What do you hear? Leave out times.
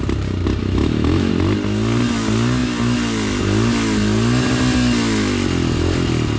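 Motorcycle engine pulling in first gear on a rough dirt trail.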